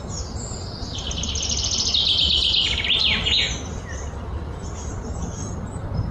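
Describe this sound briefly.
Outdoor ambience with birds calling.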